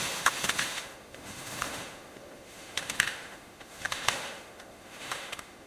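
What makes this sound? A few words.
skis on snow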